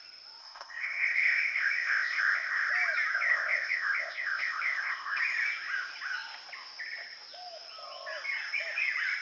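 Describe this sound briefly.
Forest ambience of insects and birds.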